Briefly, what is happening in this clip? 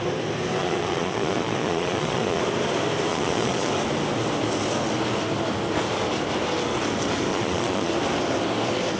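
A pack of bomber-class dirt-track stock cars racing, their engines running hard in a loud, continuous din.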